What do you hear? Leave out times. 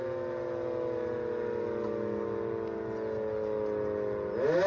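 Sentry 16V1T-B electromechanical outdoor warning siren sounding the attack signal. Its wailing tone slides slowly down in pitch for most of the first two-thirds.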